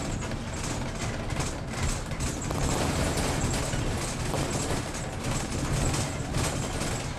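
Inside a moving double-decker city bus: steady engine and road rumble with scattered clicks and rattles.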